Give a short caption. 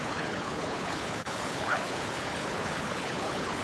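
Ocean surf breaking in a steady hiss.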